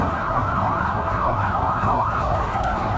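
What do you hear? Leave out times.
Emergency vehicle siren in a fast yelp.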